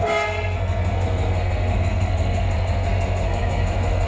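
WDP-4D diesel locomotive idling close by with a steady low engine drone. A short horn toot of about half a second sounds just after the start.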